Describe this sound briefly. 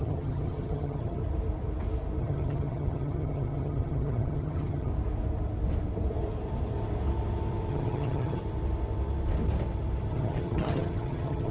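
Scania OmniCity single-deck bus engine heard from inside the saloon, running with a steady low rumble and a hum of a few steady tones.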